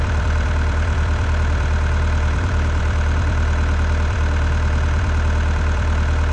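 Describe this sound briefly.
An engine idling steadily: a constant low hum with an even stack of tones that holds the same pitch and level throughout.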